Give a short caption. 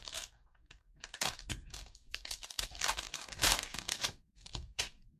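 Plastic foil wrapper of a trading-card pack crinkling and tearing as it is ripped open by hand, a run of irregular crackles.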